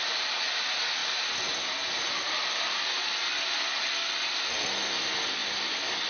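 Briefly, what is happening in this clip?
Corded electric drill boring into a brick wall.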